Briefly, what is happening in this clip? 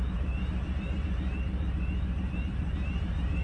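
M62 diesel locomotive's two-stroke V12 diesel engine running as the locomotive pulls away with its freight train, a deep steady drone that grows gradually louder as it approaches. A short rising high chirp repeats over it throughout.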